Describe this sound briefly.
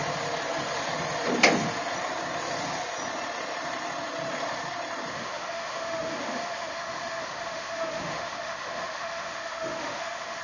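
Heavy diesel engines of a mobile crane and a flatbed truck running steadily during a lift.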